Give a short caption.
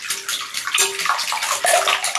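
Wire hand whisk beating raw eggs in a glass bowl: a fast, steady run of sloshing strokes, the wires ticking against the glass.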